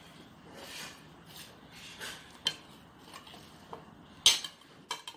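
A metal spoon stirring fruit salad in a ceramic bowl: soft scraping and a string of short clinks against the bowl, the loudest about four seconds in.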